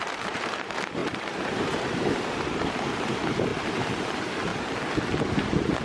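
Strong tropical-storm wind blowing across the microphone in uneven gusts, over the steady rush of heavy surf breaking on a rocky shore.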